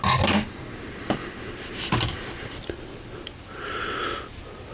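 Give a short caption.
Brass wool being pulled apart and handled.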